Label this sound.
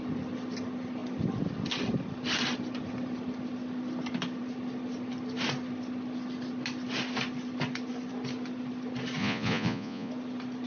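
angle grinder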